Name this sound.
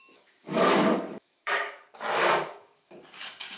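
objects on table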